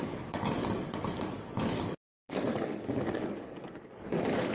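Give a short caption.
Sustained automatic gunfire.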